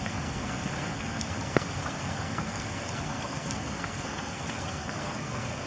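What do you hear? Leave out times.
Steady rain during a night thunderstorm.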